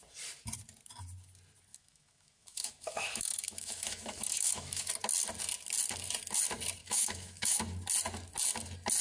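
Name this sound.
ratchet wrench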